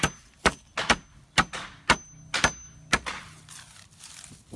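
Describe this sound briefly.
Claw hammer striking nails into weathered wooden fence boards, in runs of several quick blows separated by short pauses. Some strikes leave a faint high ring from hammer on nail head.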